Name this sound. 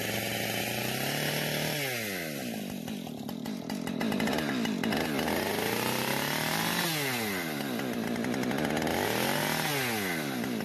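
chainsaw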